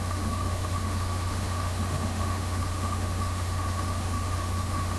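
A steady low mechanical hum, like an engine idling, that holds unchanged throughout with a thin steady tone above it.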